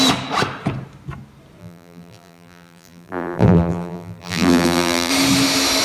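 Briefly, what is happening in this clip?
Cordless drill-driver in first gear driving a long screw through a pine handrail into the newel post.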